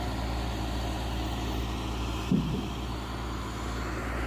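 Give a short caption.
Truck engine idling with a steady low hum.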